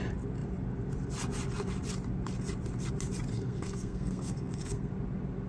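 A stack of Topps baseball cards being thumbed through in the hands, each card sliding off the next: faint, scattered soft clicks and rubs of card stock, with one sharper tick about two and a half seconds in.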